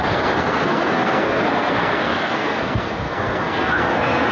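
Gentle surf washing onto the beach, a steady rushing, with wind buffeting the microphone. A few faint, short high chirps come near the end.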